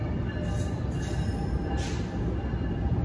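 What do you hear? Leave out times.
NJ Transit bilevel passenger coaches rolling past on steel wheels: a steady heavy rumble that grows slightly louder.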